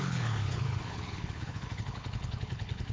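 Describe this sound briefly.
KTNS Caferacer 250 motorcycle engine and exhaust.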